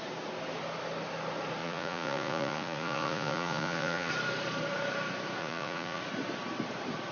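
A steady motor hum over even background noise, growing louder in the middle and easing off toward the end.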